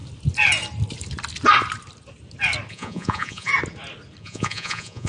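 A hand squelching and swishing a mass of shelled clam meat in a pot of water: a run of short wet squishes and splashes, the loudest about one and a half seconds in.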